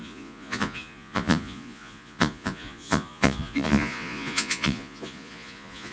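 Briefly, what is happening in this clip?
Irregular metal clicks and knocks of a wrench working on the clutch end of an IZh Planeta Sport engine, the clutch nut being tightened while a stopper tool holds the gear.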